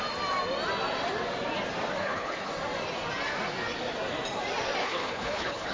C. Mayor, San Sebastián, Gipuzkoa, Espagne - in front of the cathedral
in front of the cathedral
Captation : ZOOM H6